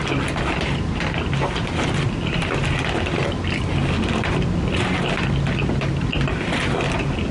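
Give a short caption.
Eating and food-handling noises: aluminium foil crinkling and a plastic spoon clicking against a foil-lined foam takeout tray, with many short irregular clicks and crackles.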